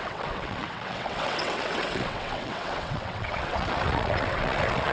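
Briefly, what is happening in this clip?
Wind buffeting the microphone over sea water rushing and splashing past a surfski paddled downwind through choppy sea.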